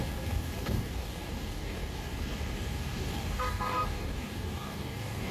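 Cars driving slowly on a wet road, with a car horn giving two short toots about three and a half seconds in.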